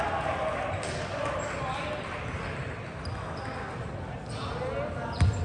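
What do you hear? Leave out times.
Volleyball rally in an echoing gym: the ball is struck and hits the wooden floor in sharp smacks, several times over, while players shout calls.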